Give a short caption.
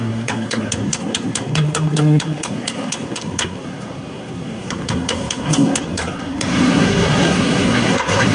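Hand hammer striking a steel drift bar on a steel truck chassis frame.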